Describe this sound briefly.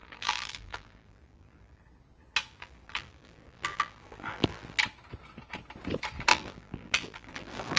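Ratcheting torque wrench on a long socket extension clicking in short, quick runs as the oil pan bolts are run down and tightened, with light metal clinks of the socket and extension.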